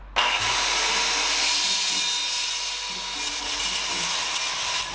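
DeWalt corded circular saw starting up and cutting through a wooden board, with a high motor whine under the loud rasp of the blade in the wood; it starts suddenly about a third of a second in. The sound is loud.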